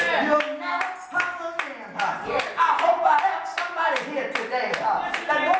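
A man's preaching voice over steady rhythmic hand clapping, about three claps a second.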